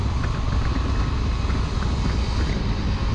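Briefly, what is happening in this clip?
Motorcycle riding at road speed: heavy wind rush on the microphone with the 2022 Kawasaki Versys-X 300's parallel-twin engine running underneath.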